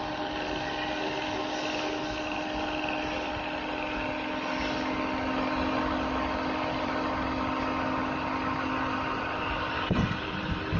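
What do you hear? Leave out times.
Two 12-volt computer case fans running as a homemade exhaust fan: a steady whir with a low hum.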